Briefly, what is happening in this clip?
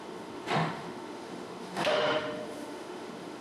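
A series of about eight sharp knocks and clanks at uneven intervals, from tools and parts being handled while reassembling a Fadal VMC 15 machining centre's Z-axis.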